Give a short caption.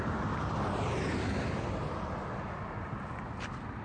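Street traffic: cars passing one after another over a steady rumble.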